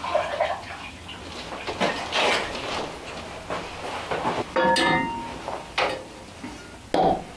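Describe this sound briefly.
Kitchenware being handled on a wooden table: scattered knocks and clatter of pans, dishes and bottles.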